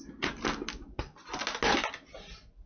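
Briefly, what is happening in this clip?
Cardboard vinyl-record mailer being cut open with scissors and handled: scattered snips, scrapes and taps of cardboard.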